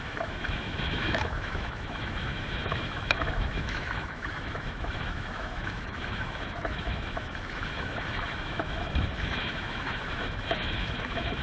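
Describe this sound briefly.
Choppy lake water lapping and splashing against a kayak's hull, a steady wash with occasional sharper splashes.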